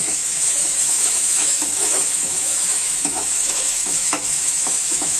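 Onions and ginger-garlic paste frying in oil in a metal kadhai, sizzling steadily, while a spatula stirs and scrapes against the pan in irregular strokes.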